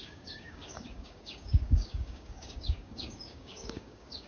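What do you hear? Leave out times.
Small birds chirping.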